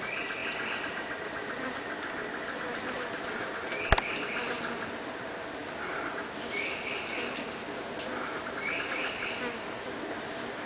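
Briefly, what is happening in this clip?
Tropical forest insect chorus: a steady high-pitched drone.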